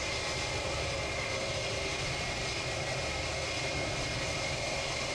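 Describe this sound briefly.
Airbus A330 jet airliner on final approach, its engines a steady noise that holds at one level throughout.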